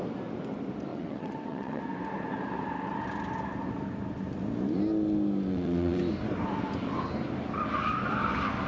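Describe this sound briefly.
Older Škoda saloon cornering hard, its engine revving up and down.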